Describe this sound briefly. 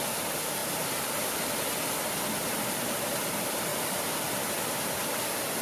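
Water from a man-made rock-wall waterfall splashing down over large stones, a steady rushing sound. The flow is thinning as the waterfall slows.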